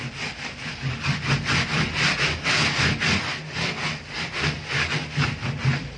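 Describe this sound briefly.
Hand scrubbing the stainless-steel side panel of a gas stove with a cleaning product, a fast, continuous back-and-forth rubbing against the metal to lift baked-on grime.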